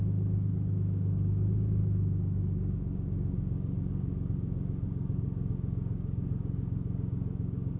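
2007 Ford Ranger FX4's 4.0-litre V6 engine running at a steady speed, fading out near the end.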